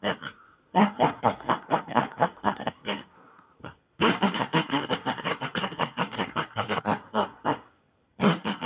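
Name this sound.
voice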